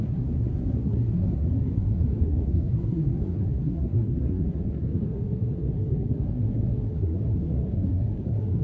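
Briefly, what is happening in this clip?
Heavy ocean surf, still rough after a winter storm.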